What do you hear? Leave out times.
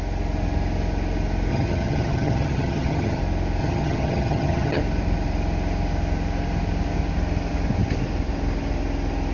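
An engine idling steadily.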